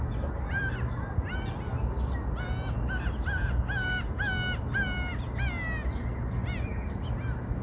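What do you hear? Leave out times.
A flock of birds giving many short, arching calls, some overlapping, over a steady low rumble.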